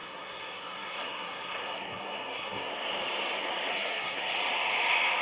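Airbus A320's twin jet engines running at taxi power, a steady rushing whine that grows steadily louder as the airliner turns to point its engines and nose toward the listener.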